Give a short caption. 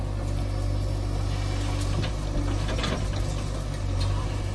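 JCB 3DX backhoe loader's diesel engine running steadily while its backhoe lifts a bucket of soil and swings it over a tipper truck.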